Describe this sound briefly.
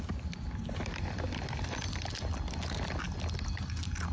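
A young macaque biting and chewing food close to the microphone: a run of small clicks and crunches over a low steady rumble.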